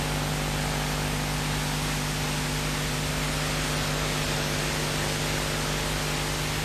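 Steady electrical mains hum with hiss on an old videotape soundtrack, unchanging throughout.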